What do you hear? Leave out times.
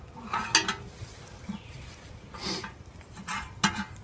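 Scattered clinks and knocks of camp cookware being handled, metal and glass touching as a kettle, a French press and spoons are used.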